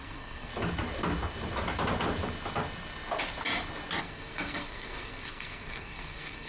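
Irregular soft knocks and taps as a pot is hand-built on a hand-turned potter's wheel: the wheel is knocked round by hand while clay is pressed onto the pot's rim. One sharper tap comes about halfway through.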